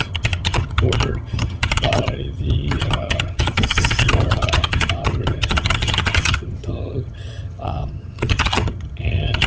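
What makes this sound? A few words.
keyboard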